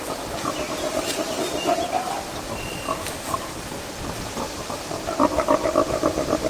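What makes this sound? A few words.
animal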